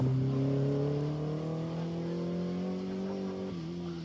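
A 600cc mini sprint's motorcycle-derived engine running hard at high revs, its pitch climbing slowly. The pitch dips briefly a little under four seconds in, and the sound slowly fades.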